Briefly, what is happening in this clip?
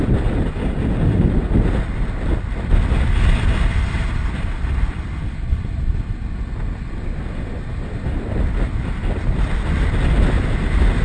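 Wind rushing over the microphone of a camera on a moving motorcycle, with the bike's running and road noise beneath.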